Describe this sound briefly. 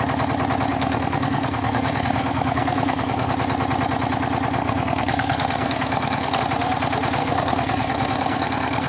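Kirloskar MegaT 15 power tiller's single-cylinder diesel engine running steadily.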